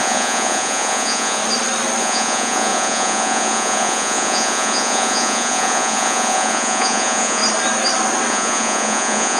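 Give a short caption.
Insects chirring steadily in a high, unbroken drone.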